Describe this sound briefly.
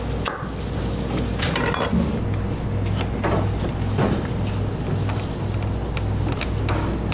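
A heavy kitchen knife cutting a peeled daikon radish on a wooden board, with sharp knocks of the blade on the wood.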